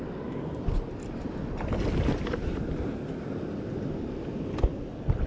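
Wind noise on the microphone over ocean water sloshing against a kayak hull. A few knocks stand out, one about a second in and two near the end.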